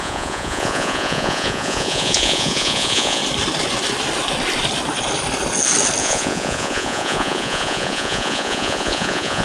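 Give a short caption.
Steady rush of river water.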